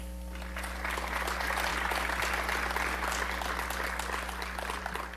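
Audience applauding at the end of a talk, the clapping building up about a second in and dying away near the end, over a steady low electrical hum.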